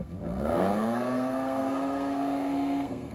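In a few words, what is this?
car engine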